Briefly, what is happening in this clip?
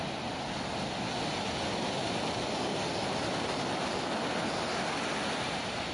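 Rough surf breaking on a sandy beach.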